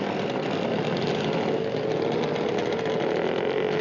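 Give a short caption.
A small engine running steadily at high revs.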